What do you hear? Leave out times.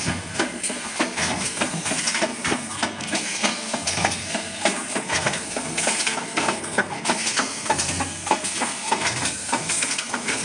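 JBZ-500E 30-ton hydraulic paper plate machine running: steady mechanical clatter and dense clicking over a hiss.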